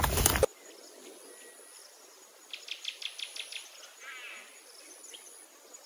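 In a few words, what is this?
footsteps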